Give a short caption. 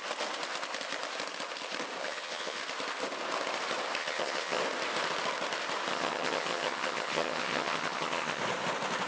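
A long string of firecrackers laid along the kerb going off in a rapid, continuous crackle of bangs.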